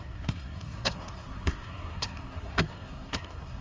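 Footsteps climbing concrete steps, a sharp step a little under twice a second, over a steady low wind rumble on the microphone.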